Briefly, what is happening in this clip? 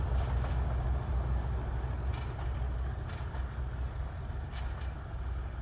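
Deep, steady diesel engine rumble of a locomotive-hauled train, fading evenly as the train draws away.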